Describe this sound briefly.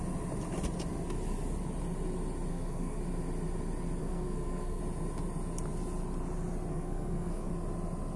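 Steady low rumble of street traffic and vehicle engines.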